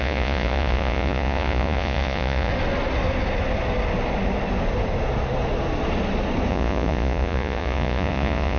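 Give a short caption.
Steady rumbling wind and road noise of a ride in motion, with a faint tone that drifts slowly up and down in pitch.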